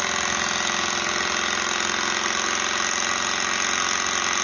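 Bohm HB14 twin-cylinder Stirling (hot-air) engine running steadily, its flywheel, linkages and ball-bearing crank giving a fast, even mechanical clatter like a sewing machine.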